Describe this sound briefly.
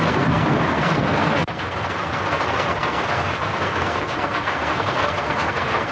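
Steady rain falling, an even hiss.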